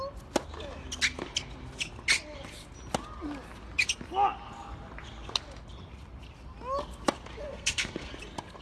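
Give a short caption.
Tennis ball being struck by rackets and bouncing on the court during a rally, as a series of sharp pops at irregular intervals, starting with a serve.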